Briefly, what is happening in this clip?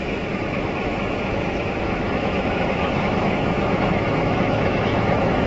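Electroputere 060-DA (ST43) diesel-electric locomotive's Sulzer engine running as it approaches with a freight train, growing steadily louder.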